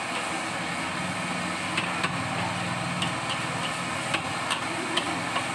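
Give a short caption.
Metal spatula clanking and scraping against a wok while a big batch of kwetiau goreng is stir-fried, with sharp irregular knocks, often a few in quick succession, over a steady frying hiss.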